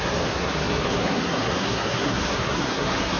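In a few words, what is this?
ocean waves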